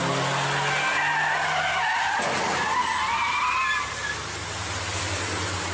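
Car engines running on a wet race track, then tyres squealing in a skid for about three seconds as a car loses control, with the squeal ending about three and a half seconds in. A steady rushing noise and a low engine hum follow.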